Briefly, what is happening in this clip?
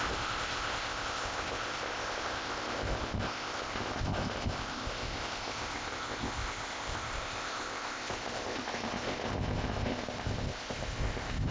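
Steady rain falling on rock.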